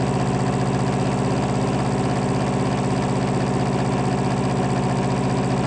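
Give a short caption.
A small cordless-drill DC motor, fed from a battery charger, spinning a Buhler printer motor as a generator. It runs with a steady whine made of several held tones that never changes or stops, so the charger has not cut out from the motor drawing too many amps.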